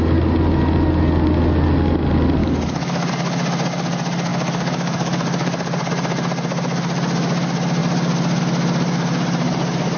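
Schweizer 300 helicopter running on the ground, first heard from inside the cabin as a deep steady drone. About two and a half seconds in it switches to the sound from outside the aircraft: a steady engine hum with a dense rushing rotor noise.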